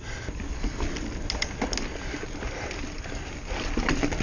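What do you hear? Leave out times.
Mountain bike climbing a steep dirt trail, with scattered sharp clicks and rattles from the bike and the rider's hard breathing.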